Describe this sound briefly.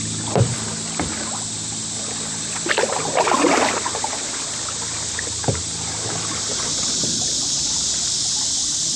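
Kayak paddling on a calm river: paddle blades dip and splash at irregular intervals.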